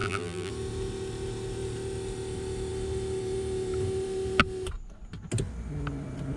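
Electric power seat motor of a 2018 Dodge Durango driving the seat along its track with a steady hum. It stops suddenly about four and a half seconds in with a click, and a few light knocks and a softer hum follow.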